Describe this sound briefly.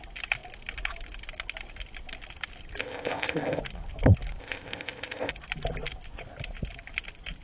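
Underwater recording of a freediver exhaling a bubble ring.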